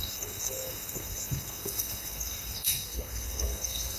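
Side cutters snipping the excess tail off a plastic zip tie on a rubber hose: one sharp snip nearly three seconds in, with faint handling sounds around it.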